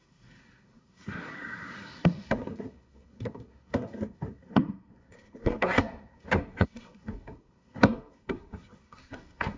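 A Vespa PX200 engine's clutch assembly being worked onto its crankshaft by hand: a short scraping rub, then a run of irregular sharp clicks and knocks as it is wiggled over the Woodruff key and pushed into place.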